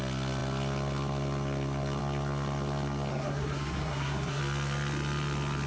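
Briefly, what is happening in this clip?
Dirt bike engine held at high, steady revs, its rear wheel spinning in deep mud while the stuck bike is pushed free.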